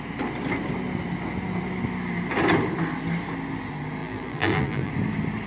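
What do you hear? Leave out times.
Hydraulic excavators' diesel engines running steadily.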